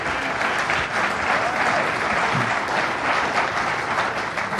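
Audience applauding, many hands clapping steadily and fading near the end.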